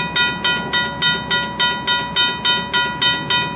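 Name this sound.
freight train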